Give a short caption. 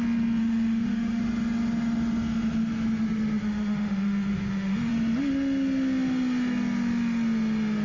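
2019 BMW S 1000 RR M Package's inline-four engine heard from on board at track speed.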